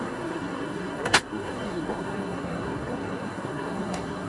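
Steady airliner cabin noise in flight, the engines and air system heard inside the lavatory, with a faint hum. One sharp knock about a second in, and a faint tick near the end.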